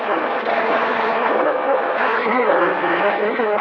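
Radio receiver static: a steady hiss with a steady whistle from an off-tune carrier, and faint, garbled distant voices coming through it.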